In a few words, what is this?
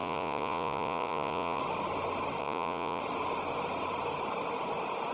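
train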